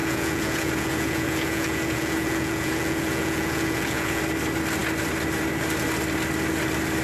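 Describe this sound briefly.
Tractor engine running steadily under load, driving a flail mower as it cuts grass: a constant, loud mechanical drone with a thin high tone over it.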